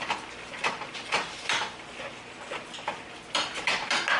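A kitchen utensil chopping raw ground beef in a stainless steel pot, knocking and scraping against the pot's sides and bottom. Scattered clicks, then a quick run of louder knocks near the end.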